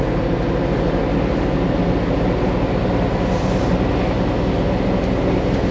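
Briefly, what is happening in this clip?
Loaded Scania truck's engine running on the road, heard from inside the cab, with a steady hum and road noise.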